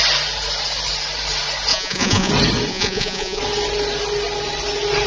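Automatic flip-top cap closing machine running: the vibratory bowl feeder buzzes and plastic caps rattle along its track, making a steady mechanical rush. A steady hum tone joins in about two seconds in.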